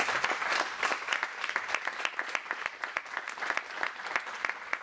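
Applause: many people clapping by hand, dense and steady.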